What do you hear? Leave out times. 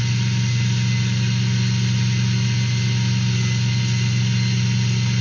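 Canon Sure Shot 80 Tele DATE 35mm compact camera's built-in motor rewinding the film into the cartridge after the last frame of the roll, a steady whir.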